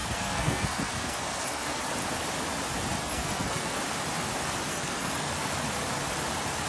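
River water spilling over a rocky ledge and churning into white water, a steady rushing.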